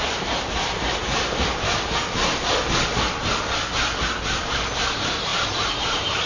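Flat bristle brush scrubbing oil paint onto canvas in quick, even back-and-forth strokes, about three to four a second.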